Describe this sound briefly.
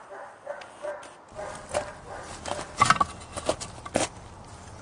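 Lower unit of a Johnson 9.5 HP outboard being pulled off the midsection by hand.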